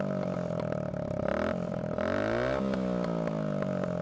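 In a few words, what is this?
dirt bike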